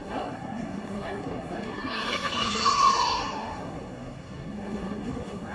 mainz, templerstraße: hotel - the city, the country & me: hotel foyer
the city, the country & me: may 7, 2016